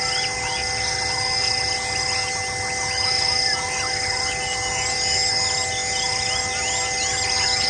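Outdoor chorus of insects and birds: insects trilling and buzzing steadily, with many short rising bird chirps and a repeated whistled bird call.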